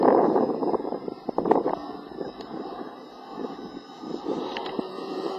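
Radio-controlled aerobatic model airplane flying, its engine heard faintly under wind noise on the microphone. A faint steady engine note comes in near the end.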